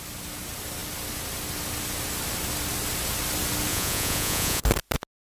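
Television static: a steady hiss with a faint underlying hum, slowly growing louder, then cut off by a few sharp clicks about four and a half seconds in.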